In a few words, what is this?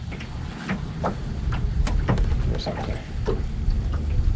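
boat motor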